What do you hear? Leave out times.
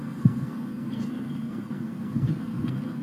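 A steady low hum through the call's audio, with a few brief faint sounds over it.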